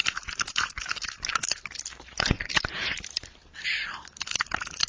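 ASMR mouth sounds right against the microphone's foam cover: a dense run of wet lip and tongue clicks and smacks, with a breathy rush about four seconds in.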